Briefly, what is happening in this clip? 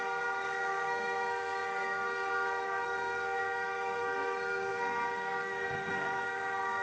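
A car horn stuck on, sounding one loud, unbroken multi-note tone, typical of a horn shorted out in a burning car.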